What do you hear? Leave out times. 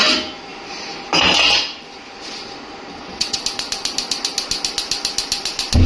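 An aluminium cooking pot's lid is lifted off and set down with a couple of metal knocks and scrapes.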